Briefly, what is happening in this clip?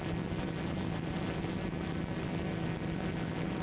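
DJI Phantom quadcopter's motors and propellers hovering, heard from the camera mounted on the drone: a loud, steady buzz with a constant high whine over it.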